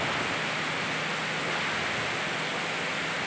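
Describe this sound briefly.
An ARUN plastic pallet grinding machine (granulator) running and chopping plastic into granules.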